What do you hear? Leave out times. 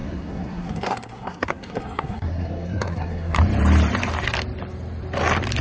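A slowly rolling car's tyre crushing small objects over the low hum of its idling engine.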